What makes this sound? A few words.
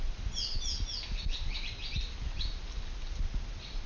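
animal calls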